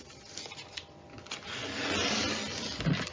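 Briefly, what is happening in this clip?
Masking tape being peeled off the borders of a watercolour painting on paper, in several separate ripping pulls, with the tape and paper rustling in between.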